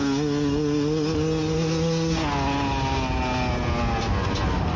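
Fantic XE 300 two-stroke enduro motorcycle under way. The engine holds steady revs, then changes about halfway through and slowly drops in pitch.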